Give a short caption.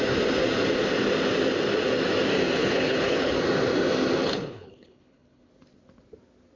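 Hair dryer blowing air through a cardboard air tunnel, a steady loud rush with a low hum.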